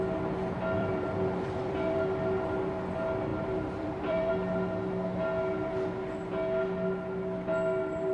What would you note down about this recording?
Recorded from my balcony: on the event of the global refugees day, churches were called to chime bells for refugees who died while fleeing. Luckily the one in Nansenstrasse joined. This is a 3 min extract from a recording 8 pm until 8.15 pm. beyerdynamic mic / sound device recorder